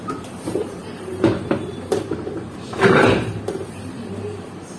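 A few scattered knocks and thumps over a low background, the loudest a short cluster about three seconds in.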